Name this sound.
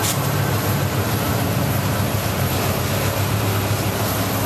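freight train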